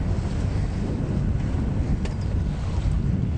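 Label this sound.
wind noise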